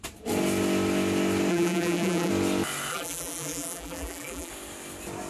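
A machine's motor starting up and running with a steady hum over a fast pulsing beat, dropping to a quieter, hissier running sound about three seconds in.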